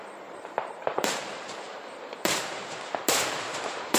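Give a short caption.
Aerial firework shells bursting in a fireworks display.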